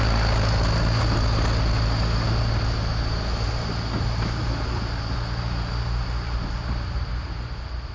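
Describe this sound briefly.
Narrow-gauge forest railway train passing close by: the carriages rolling along the track over a steady diesel engine drone, with a thin high squeal.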